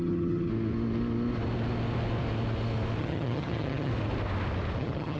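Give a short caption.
Benelli TNT 300's parallel-twin engine and exhaust running under way.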